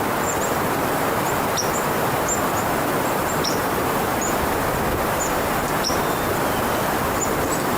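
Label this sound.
birds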